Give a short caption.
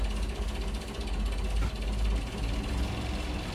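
A sailboat's inboard engine running with a rattling mechanical clatter.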